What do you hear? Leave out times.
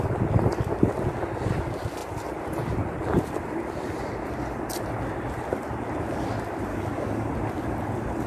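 Steady hum of distant road traffic from a busy city avenue, with a few faint knocks.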